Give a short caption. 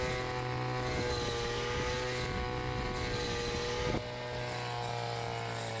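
Small two-stroke petrol engine running hard, its pitch wavering up and down as the load changes.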